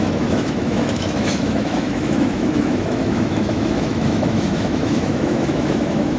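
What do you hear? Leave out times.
Freight train of flatcars loaded with pipe rolling past, a steady rumble of wheels on the rails.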